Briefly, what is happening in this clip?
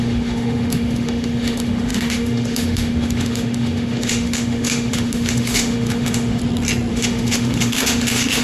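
Block of mozzarella cheese rubbed against a metal box grater.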